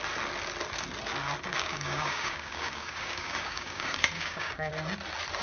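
Latex twisting balloons rubbing and squeaking under the fingers as small balloon eye bubbles are pushed and tucked under a bubble of a balloon dog, with a sharp click about four seconds in.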